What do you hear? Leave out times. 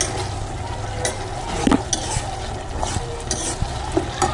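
Metal spoon stirring chickpeas into frying masala in a kadhai: a steady low sizzle with scattered clinks and scrapes of the spoon against the pan.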